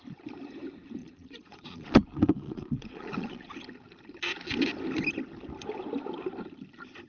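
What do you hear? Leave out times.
Muffled underwater water movement and gurgling.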